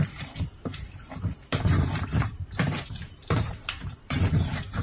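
Wooden spatula stirring thick beef bhuna in a stainless steel saucepan: about six irregular wet scraping strokes.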